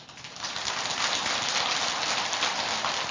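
An audience applauding, the clapping swelling in about half a second in and then holding steady.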